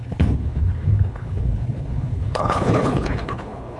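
Ten-pin bowling ball set down on the lane with a knock, rolling with a low rumble for about two seconds, then striking the pins with a loud crash that rings and fades.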